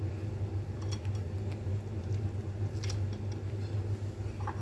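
A steady low hum, with a few faint light taps of chopsticks against a glass bowl of noodles, a small cluster of them near the end.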